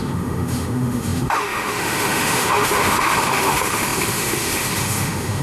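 A lump of freshly cast aluminum held with pliers in a tub of water: a sharp click about a second in, then steady sizzling as the hot metal is quenched, lasting about four seconds before it fades.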